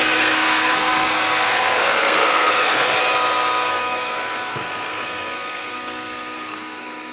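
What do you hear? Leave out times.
Radio-controlled T-Rex 600 helicopter in a Bell LongRanger scale body spooling up from rest.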